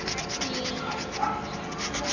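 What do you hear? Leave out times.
Sandpaper rubbed quickly back and forth over the rubber of a bicycle inner tube, roughening the surface so that the patch glue will hold.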